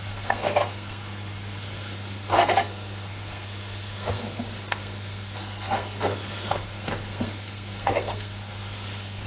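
Kitchen knife scraping and tapping on a wooden cutting board as chopped onion is scraped off the blade and pushed into a halved butternut squash: a scattering of short, irregular scrapes, the loudest about two and a half seconds in, over a steady low hum.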